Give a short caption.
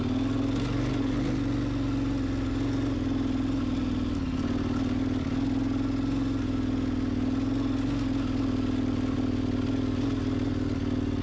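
Four-wheel-drive vehicle's engine running steadily under load.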